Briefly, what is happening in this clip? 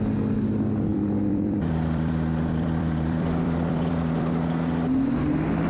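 Microlight trike's rear-mounted engine and propeller running steadily while taxiing.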